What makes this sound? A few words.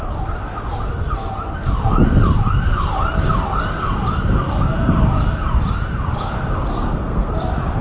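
siren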